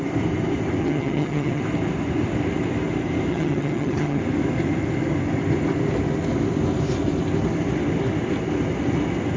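Candy front-loading washing machine tumbling a large load through sudsy water during its rinse: a steady rumble of the turning drum and motor with water washing around.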